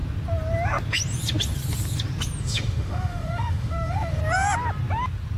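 Short, wavering, high-pitched animal calls: one just before a second in and a run of them from about three to five seconds. Sharp rising squeaks come between them, and a low steady rumble runs underneath.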